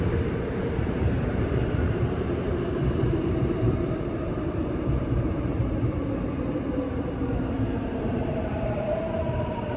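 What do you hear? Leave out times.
Seoul Line 7 subway train rolling into the station and slowing, with a steady rumble of wheels on rails.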